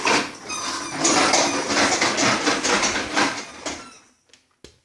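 A toddler's plastic push-along walker toy rattling and clattering on a wooden floor for about four seconds, then it stops, leaving a few faint clicks.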